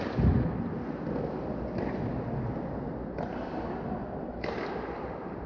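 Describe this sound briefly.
Hockey game play: several sharp cracks of sticks striking the puck over a steady wash of rink noise.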